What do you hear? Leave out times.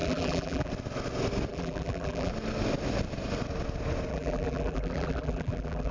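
Kawasaki KLR 650's single-cylinder engine under way, rising in pitch as it accelerates out of a bend.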